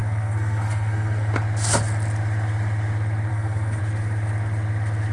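Steady low hum with a fainter higher tone over it, and one short handling noise about two seconds in, with a fainter click just before it.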